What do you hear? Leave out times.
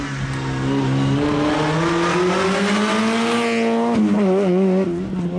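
Peugeot 106 rally car's engine revving up and down through a cone slalom.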